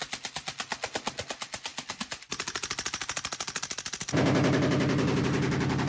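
Full-auto AK-pattern rifles firing long continuous bursts of rapid, evenly spaced shots, in three cut-together stretches: two suppressed rifles, then, from about four seconds in, a noticeably louder unsuppressed short-barrelled AK.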